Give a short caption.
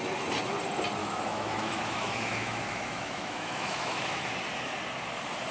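Hiroshima Electric Railway streetcar No. 582 running along street-level tracks and pulling away, a steady hum with a few light clicks from the wheels and rails, mixed with road traffic.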